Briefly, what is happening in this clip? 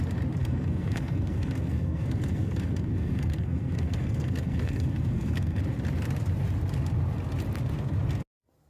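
Steady road noise inside a moving motorhome's cab.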